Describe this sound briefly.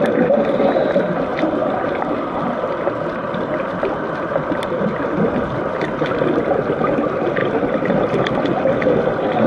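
Scuba diver's regulator heard underwater.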